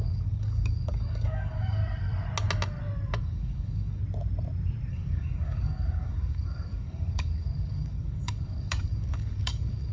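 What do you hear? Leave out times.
Metal spoon clicking and scraping against a wok and a bowl as stir-fried eel is spooned out, over a steady low rumble.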